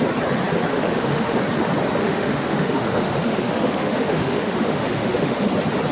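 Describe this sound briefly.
Shallow river rushing steadily over rocks, a constant even roar of flowing water.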